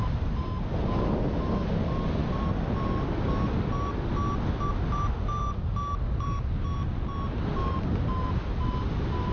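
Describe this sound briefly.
Paragliding variometer beeping rapidly without a break, its pitch drifting up and down around a high tone as the climb rate changes, which signals the glider climbing in lift. Heavy wind noise on the microphone runs underneath.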